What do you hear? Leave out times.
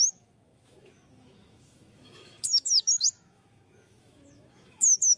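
White-eye (pleci) singing.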